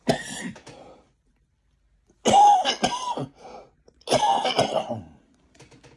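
An elderly man coughing hard in three separate bouts, about half a second in, two and a half seconds in and four and a half seconds in, each starting suddenly.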